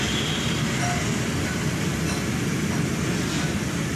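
Steady low rumble of a moving vehicle, heard from on board as it travels along a city street.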